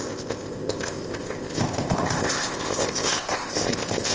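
Plastic bubble-wrap mailer crinkling and rustling as hands pull at its cut end, in quick irregular crackles that grow denser about two seconds in.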